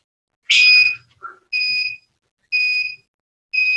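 Workout interval timer beeping a countdown: four short, high beeps about a second apart, the first the loudest, counting down to the start of the next interval.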